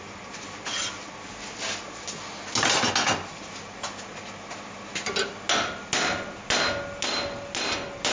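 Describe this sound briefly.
Hand hammer forging red-hot steel on an anvil: a few scattered blows.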